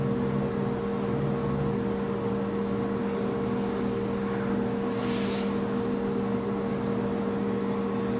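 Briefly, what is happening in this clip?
Hot soldering iron tip hissing as it is wiped on a damp sponge, the water steaming off the tip.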